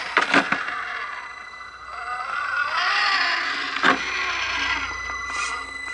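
Electric motor and geared drivetrain of an FMS FCX24 K5 Blazer 1/24-scale RC crawler whining as it crawls over rocks, the pitch rising and falling with the throttle. Sharp knocks of the truck against the rock come near the start as it drops nose-down, and once more about four seconds in.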